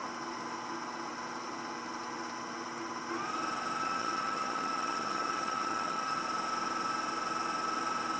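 KitchenAid stand mixer's motor running steadily with a whine, its wire whisk beating butter into cooled meringue for Italian buttercream. About three and a half seconds in, the mixer steps up to a higher speed: the whine jumps higher in pitch and gets louder.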